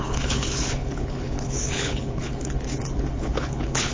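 Close-miked chewing of Kyochon Honey Combo fried chicken: soft, wet biting and chewing, with brighter crisp bites about two seconds in and near the end.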